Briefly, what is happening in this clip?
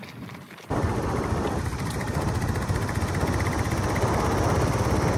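Royal Enfield motorcycle running as it is ridden, with a steady low engine drone.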